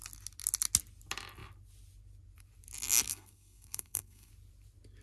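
Small hard-plastic action figure and its parts being handled: a few short clicks and scrapes of plastic on plastic, with a sharp click about a second in and a longer scrape around three seconds in.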